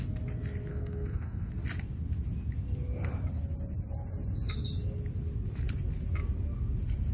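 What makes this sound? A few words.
bird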